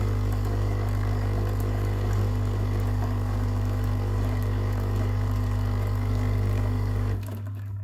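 Nescafé Dolce Gusto capsule machine's pump buzzing steadily while it brews a Nesquik capsule, the chocolate drink streaming into a glass mug. The pump cuts off near the end, leaving a fainter hum.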